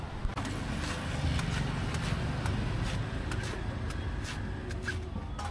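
A knife cutting and shaving the husk of a young coconut: a string of irregular sharp cuts, with one louder chop about half a second in. Under it runs a steady low rumble of street traffic.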